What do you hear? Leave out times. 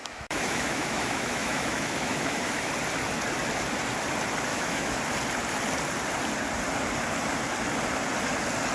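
Flood-swollen river pouring over a low weir.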